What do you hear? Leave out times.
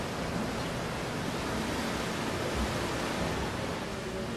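Steady hiss of wind and ocean surf.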